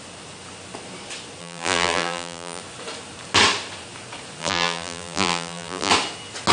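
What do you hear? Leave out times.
A basketball being dribbled on a concrete driveway.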